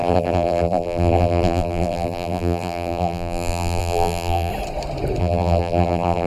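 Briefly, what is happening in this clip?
Underwater sound of scuba diving.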